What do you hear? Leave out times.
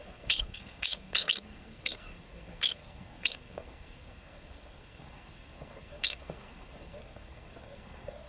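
House martins calling at the mud nest: about ten short, sharp, high chirps.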